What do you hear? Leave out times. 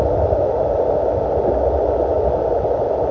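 Steady background noise with a low rumble, and a few light plastic clicks and knocks from the taillight assembly and its bulb sockets being handled.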